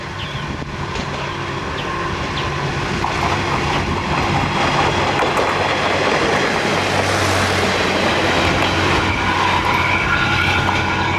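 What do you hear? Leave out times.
Kanto Railway KiHa 532 diesel railcar passing close by on the track.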